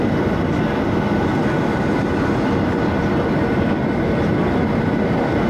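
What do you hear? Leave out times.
Steady cabin noise inside a jet airliner on approach to land: the engines' hum and rushing airflow, with a few faint steady tones over it.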